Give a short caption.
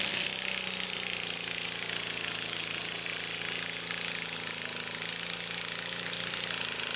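Small garden tractor engine running steadily under load while pulling a weight-transfer sled.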